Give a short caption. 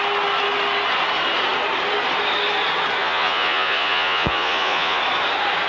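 Ice hockey arena crowd cheering and shouting steadily during a fight on the ice, single voices yelling through the dense din.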